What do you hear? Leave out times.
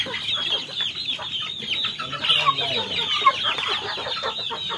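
A flock of young chickens peeping and cheeping in a dense, continuous chorus of short high calls while they peck at feed from a trough, with scattered light pecking taps.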